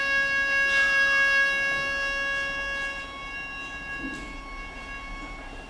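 The closing note of a traditional Japanese string accompaniment, held as one steady pitch and slowly fading away until it dies out about two-thirds of the way through.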